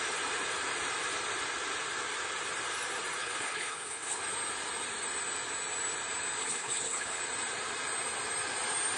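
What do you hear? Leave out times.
Homemade turbojet burn barrel, a 6.0 Powerstroke diesel turbocharger feeding a wood-fired steel tank, running under boost: a steady jet-like rush with a high turbo whine.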